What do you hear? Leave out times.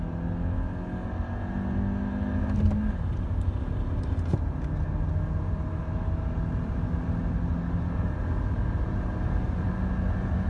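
Seat Leon Mk3's 1.2 TSI turbocharged four-cylinder petrol engine under full-throttle acceleration, heard inside the cabin. Its pitch climbs slowly as the revs rise.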